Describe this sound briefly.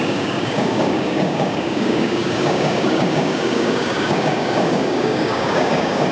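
Tobu 50050 series electric train pulling away and accelerating.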